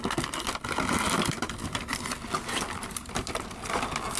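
Thin clear plastic packaging bag crinkling as hands pull it open, a dense run of irregular sharp crackles.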